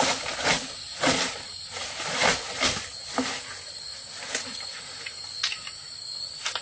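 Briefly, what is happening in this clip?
Irregular rustling and clicking, as of handling or moving through things.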